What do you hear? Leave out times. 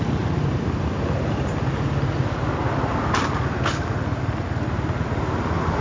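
Steady vehicle engine and road noise heard from a moving vehicle in street traffic.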